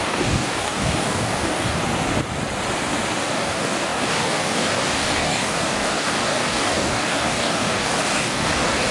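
Madawaska River rapids: white water rushing steadily over rock ledges.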